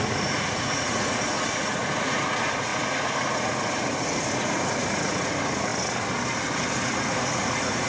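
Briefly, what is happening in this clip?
Eurocopter EC135 twin-turbine helicopter running at full power and lifting off: a steady turbine whine over loud rotor noise.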